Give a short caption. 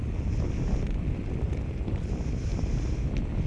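Wind buffeting the microphone of a moving camera.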